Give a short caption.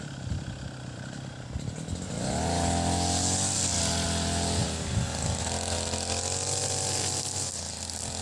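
Ogawa BG330 33cc backpack brush cutter engine running steadily.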